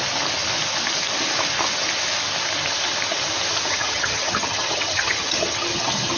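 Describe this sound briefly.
Suhali (mathri) dough discs deep-frying on a low flame in a kadhai of hot oil, a steady sizzle.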